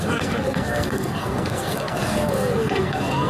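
Indistinct chatter of spectators and players around a baseball field, with a couple of sharp knocks about half a second in and a long falling call in the middle.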